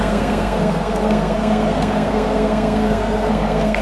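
Steady hum of a benchtop glycol keg dispenser's refrigeration unit running, while beer runs from its tap into a plastic jug.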